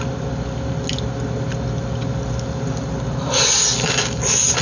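A mouthful of Jjapagetti black-bean noodles slurped in and chewed close to the microphone: two wet, noisy bursts starting about three and a half seconds in.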